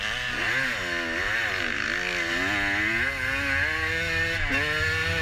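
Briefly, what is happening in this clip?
Vintage motocross bike's engine under hard throttle, heard from on board.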